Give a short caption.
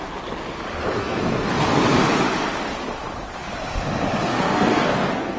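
Small waves breaking and washing up on a sandy beach.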